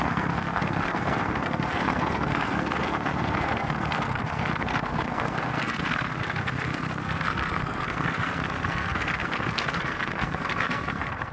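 Motorstar Cafe 400 motorcycle engine running steadily while riding, under a steady rush of wind and road noise, easing slightly near the end.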